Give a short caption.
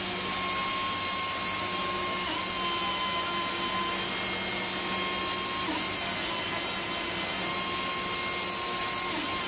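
High-speed router spindle on a Panasonic six-axis robot arm, running with a steady whine while it cuts and trims moulded plastic.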